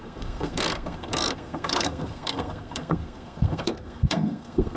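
Hand ratchet clicking in short, irregular strokes as it loosens the 14 mm bolt on a car battery's negative terminal, with a few sharper metal clinks about three and a half to four seconds in.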